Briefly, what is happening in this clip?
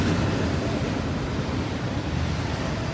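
Double-stack intermodal freight cars rolling past on the rails with a steady rumble of wheels on track.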